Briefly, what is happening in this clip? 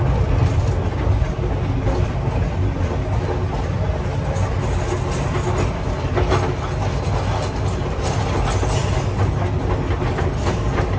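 Train riding noise heard from inside a passenger car: a steady low rumble of the wheels on the track, with scattered clicks and clanks.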